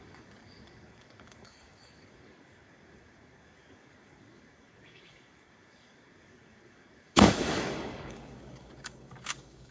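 A single rifle shot from a 1943 Mosin-Nagant 91/30 bolt-action rifle (7.62×54mmR), a sharp crack about three-quarters of the way in whose tail dies away over about a second. Two short metallic clicks follow, as the bolt is worked.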